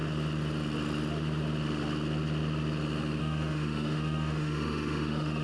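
John Deere tractor's diesel engine running steadily under load while pulling a plough, with an even, unchanging engine note.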